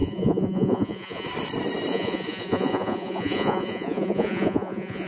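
QEV RX2e electric rallycross car driving past on gravel: a high, steady electric drivetrain whine over tyre and gravel noise. The whine drops in pitch about three and a half seconds in.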